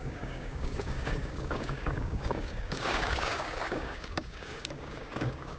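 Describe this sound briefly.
Mountain bike rolling along a muddy dirt trail: a steady low rumble of tyres and wind buffeting the camera microphone, with scattered sharp clicks and rattles from the bike over the bumps.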